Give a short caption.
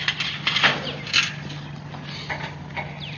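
Yard ambience: small birds chirping in short falling notes over a steady low hum.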